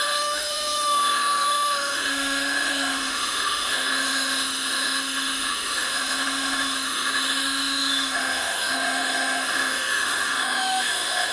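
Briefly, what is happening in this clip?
Harbor Freight Chicago Electric 3-inch electric cutoff tool running under load, its thin Warrior abrasive wheel grinding through a 3/4-inch grade 8 steel bolt. It makes a continuous motor whine over the grit of wheel on steel, and the pitch sags and recovers as pressure on the cut changes.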